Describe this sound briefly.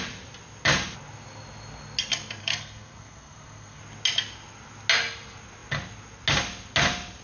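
A hammer tapping on the metal blade-guide assembly of a Klutch 4x6 bandsaw to knock the guide into position: about eight sharp taps in quick succession.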